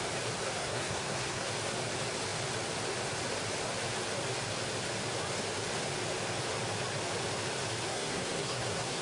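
Waterfall plunging through a narrow rock gorge: a loud, steady rush of falling white water.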